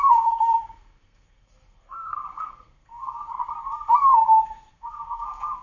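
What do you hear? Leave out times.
Zebra dove (perkutut) cooing.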